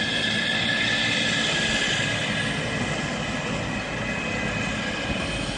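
Heavy machinery running: a steady rumble with a high, even whine over it.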